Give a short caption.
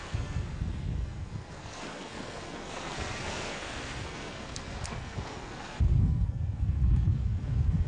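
Underwater water noise.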